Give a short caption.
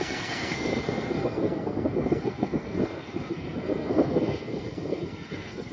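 Small jet aircraft flying past.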